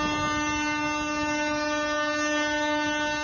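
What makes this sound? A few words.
train horn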